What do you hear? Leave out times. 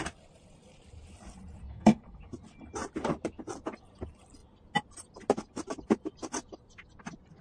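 A white plastic spatula scraping and knocking against an aluminium kadai as a wet vegetable curry is stirred: a run of irregular sharp clicks and scrapes.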